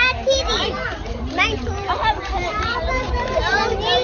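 Young children chattering and calling out in high-pitched, overlapping voices, with a low rumble underneath.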